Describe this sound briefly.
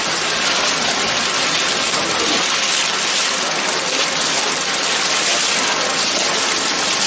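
Steady rushing noise like running or splashing water, even throughout with small flickers.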